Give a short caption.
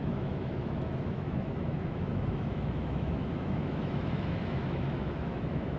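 Jet engine noise at an airport: an Airbus A330-300's Rolls-Royce Trent 700 turbofans running steadily at taxi power, a constant noise with a low steady hum underneath.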